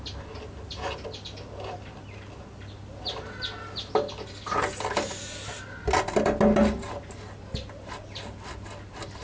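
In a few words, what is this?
lawnmower parts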